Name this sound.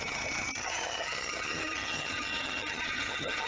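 drill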